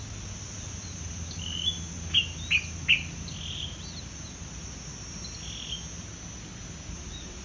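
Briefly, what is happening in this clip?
Outdoor tree-canopy ambience: an insect's steady high-pitched buzz.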